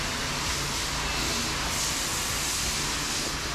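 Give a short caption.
Pressure washer wand spraying a steady loud hiss of soft-wash mix onto a house wall, with a low steady hum underneath.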